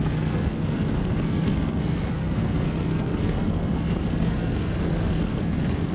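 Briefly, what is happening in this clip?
Honda Shadow cruiser motorcycle's V-twin engine running steadily while riding, under a constant rush of wind on the helmet-mounted microphone.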